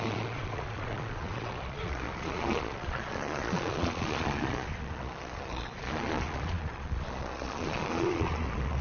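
Small waves lapping and washing over a shallow sandy lake shore, with wind buffeting the microphone.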